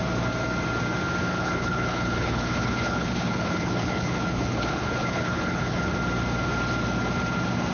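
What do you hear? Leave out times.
Skoda W 200 HB CNC ram-type floor borer milling metal: the steady noise of the cutter and spindle with a low hum and a faint high whine that comes and goes.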